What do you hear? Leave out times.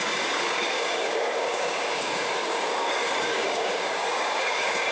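A passenger train passing close by.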